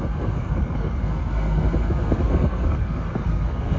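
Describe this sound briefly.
A vehicle travelling along a road: a steady low rumble of engine and road noise with wind on the microphone. Three brief whooshes come at intervals.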